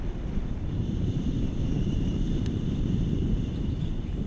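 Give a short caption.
Wind rushing over an action camera's microphone in tandem paraglider flight: a loud, steady, low buffeting.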